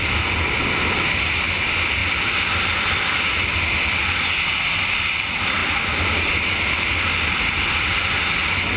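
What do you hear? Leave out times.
Loud, steady wind rush buffeting a helmet-mounted camera in wingsuit freefall.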